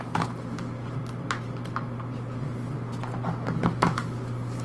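Irregular light clicks and crinkles of plastic photocard sleeves and binder pages being handled.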